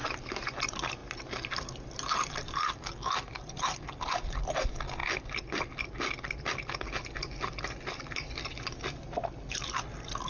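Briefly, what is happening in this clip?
Close-miked bites and chewing of crispy BBQ Golden Olive fried chicken drumsticks: the fried crust crunches and crackles in quick, irregular clicks, with louder clusters of crunches as fresh bites are taken, between softer chewing.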